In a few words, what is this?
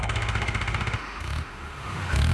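engine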